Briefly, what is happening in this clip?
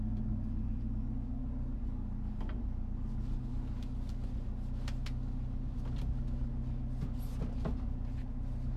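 A vehicle engine idling with a steady low hum.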